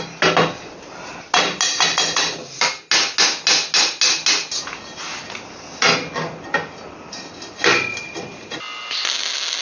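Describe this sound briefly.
MIG welding on square steel tubing: several stretches of steady crackling arc hiss. Between them come runs of short, sharp bursts and knocks.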